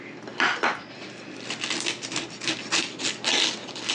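Table knife sawing through the crisp crust of a fried pie on a plate. Two sharp clicks of the knife on the plate come about half a second in, then repeated rasping strokes, about three a second, as the crust is cut.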